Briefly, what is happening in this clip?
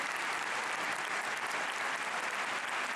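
Concert hall audience applauding steadily, dense clapping with hands clapping close by.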